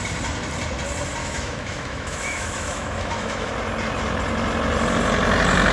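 Volkswagen Golf convertible driving up the road and approaching, its engine and tyre noise growing steadily louder until it is close by near the end.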